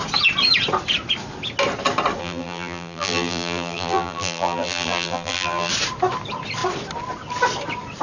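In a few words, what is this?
chicks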